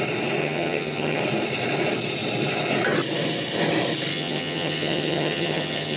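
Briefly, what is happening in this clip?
Oxy-fuel brazing torch flame hissing steadily while it heats a copper refrigerant line joint at a compressor.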